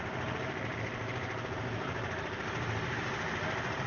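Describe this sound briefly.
A diesel engine running steadily, such as a tractor pulling a procession float, with people's voices mixed in.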